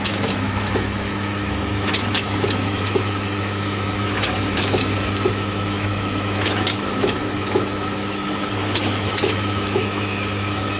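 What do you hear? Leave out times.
Vial filling, stoppering and sealing machine running: a steady motor hum with frequent sharp clicks and clatter from the mechanism and glass vials.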